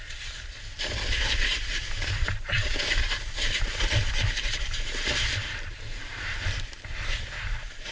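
Snowboard riding through deep fresh powder: a rushing hiss of the board slicing and spraying snow that swells and eases with the turns, over a low rumble. It starts quieter and builds about a second in.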